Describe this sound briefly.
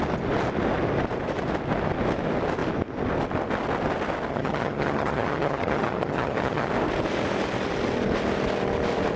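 Cruiser motorcycle running steadily at highway speed, its engine mixed with heavy wind buffeting on the handlebar-mounted camera's microphone.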